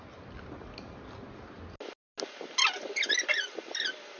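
Soft slurping and chewing of noodles, then after a short break to silence a run of loud, high-pitched squeaky cries that rise and fall in pitch for about a second and a half.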